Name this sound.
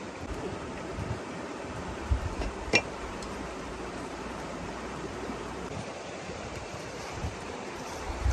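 spoon and bowl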